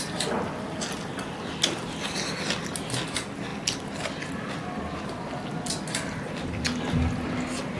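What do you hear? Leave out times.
A man chewing mouthfuls of rice mixed with mashed potato and bean bhorta, close to the microphone, with many short, irregular wet smacks and clicks. His fingers mix rice on a steel plate between mouthfuls.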